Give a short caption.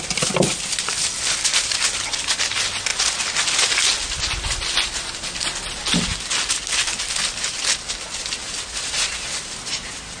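Eight-week-old collie puppies playing, with a few short yips.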